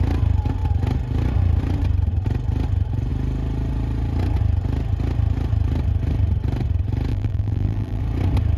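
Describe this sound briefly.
2015 Arctic Cat 400 ATV's single-cylinder four-stroke engine running with a rapid clatter of valve train noise.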